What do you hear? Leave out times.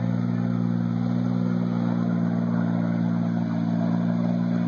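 Jeep Wrangler engine held at steady high revs while the Jeep wades and spins its wheels through deep river water.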